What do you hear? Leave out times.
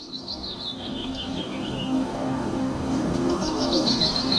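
A songbird sings two phrases, each a quick run of downward-sweeping chirps that steps lower and ends in a short flourish. It sings over a low, steady hum that fades in from silence.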